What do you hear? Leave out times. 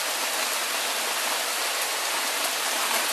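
Steady rain falling, an even hiss of many drops that holds level throughout.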